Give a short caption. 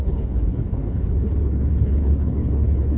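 Pickup truck driving on a city highway, heard from inside the cab: a steady low rumble of engine and tyre noise.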